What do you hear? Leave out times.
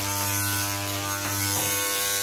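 Corded electric hair clippers buzzing steadily while cutting hair.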